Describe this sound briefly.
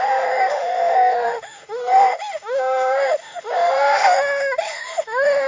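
A small child crying in long, high-pitched wails, broken by short breaks for breath.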